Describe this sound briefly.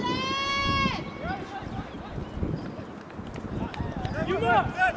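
Spectators shouting at a soccer game.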